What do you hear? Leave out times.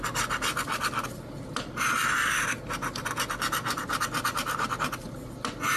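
A large metal coin scratching the coating off a scratch-off lottery ticket in quick, rapid strokes, with a few short pauses.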